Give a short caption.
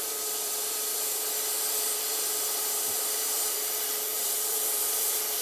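Plasma cutter torch cutting through the steel shock mount on a truck's rear axle housing: a loud, steady hiss of the cutting arc and air.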